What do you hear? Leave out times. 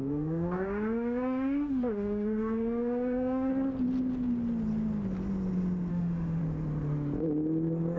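Inline-four motorcycle engine pulling through the gears. The pitch climbs and drops sharply at each upshift.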